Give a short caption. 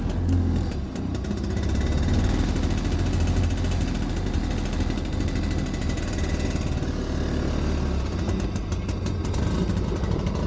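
Beaver amphibious ATV's Villiers 9E two-stroke single-cylinder engine running while the machine is driven, its pitch rising and falling with the throttle.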